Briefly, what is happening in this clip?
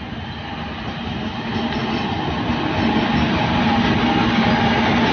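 Indian Railways WAG-9-class electric freight locomotives hauling a loaded goods train approach and pass, a steady electric hum over the rumble of wheels on rail, growing steadily louder as they draw near.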